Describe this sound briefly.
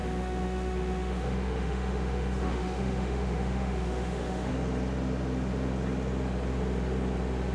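KYMRON ZX22D mini excavator's diesel engine running steadily as the machine works dirt, with a faint steady whine above the engine note.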